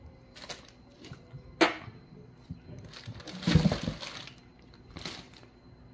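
Wet trout handled in a stainless steel sink: scattered knocks and slaps of fish against the metal and each other, the sharpest about one and a half seconds in, and a longer wet sliding, shuffling sound about three and a half seconds in.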